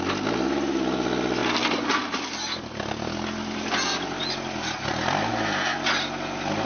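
Suzuki Vitara's engine revving up and easing off several times in low gear as the 4x4 crawls its wheels over a boulder.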